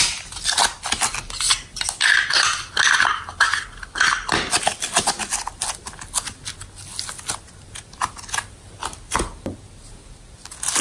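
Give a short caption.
Thin clear plastic moulds clicking and crackling in the hands as modelling clay is pressed into them and popped out. The clicks come irregularly.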